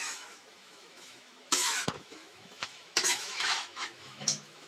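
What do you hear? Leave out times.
Metal spoon scraping and clinking against a metal pan as grated raw mango is mixed into cooled oil and spices, with no sizzle.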